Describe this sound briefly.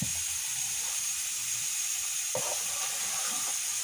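Mutton pieces and potatoes sizzling in oil in a steel pan as they are slow-fried in spice paste for kosha.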